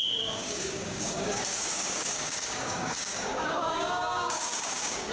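Voices of a group of people talking in a large, echoing hall, with a brief high-pitched tone about a third of half a second in.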